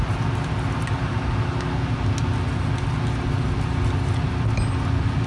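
Screws being backed out of a vacuum cleaner's plastic switch housing with a hand screwdriver: a few faint clicks, and one sharper clink a little before four and a half seconds in, over a steady low hum.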